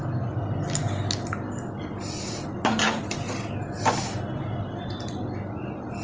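Matar paneer curry being ladled with a steel spoon into a ceramic bowl: soft wet squishing of the gravy and a few light clicks of the spoon against the bowl, over a low steady hum.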